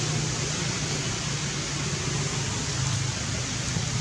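Steady outdoor background noise, an even hiss over a low hum, with no distinct calls or knocks.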